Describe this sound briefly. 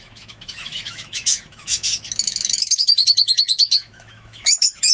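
Budgerigars chirping.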